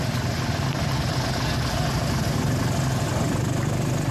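Isuzu Forward truck's engine idling steadily, a constant low hum.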